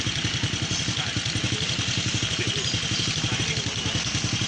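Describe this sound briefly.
Motorcycle engine running steadily at low revs, a fast, even pulsing of exhaust beats.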